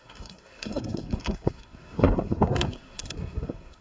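Wind gusting across the microphone, with surges of buffeting about a second in and again past the middle, and a few light clicks and knocks from handling gear.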